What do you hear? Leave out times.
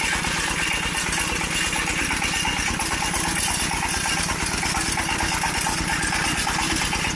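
An engine running steadily at an even pace, with no change in speed.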